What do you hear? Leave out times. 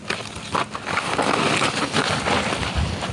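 Crunching and scraping of snow as a person in snowshoes sits down and slides down a snowy slope on his backside. It comes as a run of irregular crackling crunches.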